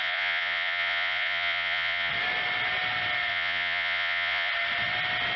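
Tarantula X6 quadcopter's four brushed motors and propellers whining steadily in flight, heard through the onboard camera, the pitch wavering slightly as the throttle changes.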